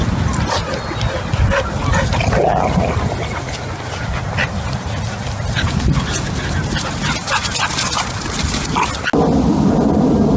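Dogs at play in the open, giving a few short barks over outdoor noise.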